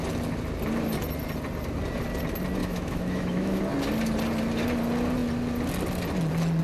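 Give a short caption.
Off-road rally vehicle's engine heard on board, driven hard, its note climbing and dropping again and again as it accelerates and changes gear. Frequent knocks and rattles come from the vehicle jolting over a rough grass track.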